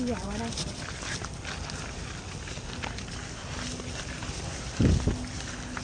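Footsteps and rustling as people walk through grass and leafy vines, with many small crackles and swishes. A single loud low thump comes about four and a half seconds in.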